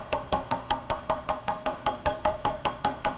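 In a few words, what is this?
chisel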